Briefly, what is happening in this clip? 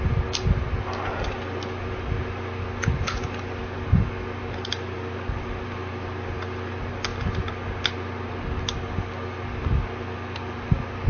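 Scattered small clicks and taps of fingers handling an opened compact camera and pressing ribbon cables into their motherboard connectors, over a steady low hum.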